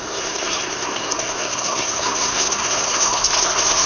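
Beef pieces bubbling and sizzling in their cooking liquid in a frying pan as the water boils off, a steady crackle that grows a little louder toward the end.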